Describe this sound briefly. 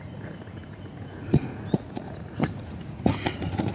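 A series of irregular knocks and clicks, roughly a dozen, spread unevenly.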